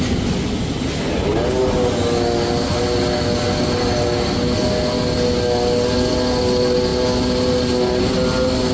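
Automatic glue-laminating toilet paper making machine running: a steady mechanical noise with a knock just after the start. About a second in, a motor whine rises in pitch and then holds steady, joined a second later by a thin high whine.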